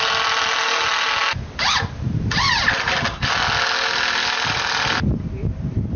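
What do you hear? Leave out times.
Power drill run in several short bursts, its whine rising and falling in pitch as the trigger is squeezed and let go.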